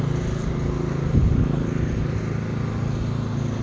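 A motor running steadily, a constant low hum with a brief knock about one and a half seconds in.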